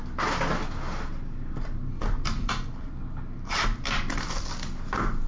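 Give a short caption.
Trading-card boxes and packs being handled: scattered light clicks, taps and rustles of cardboard and wrappers.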